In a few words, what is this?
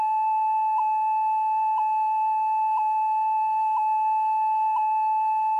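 VHS tone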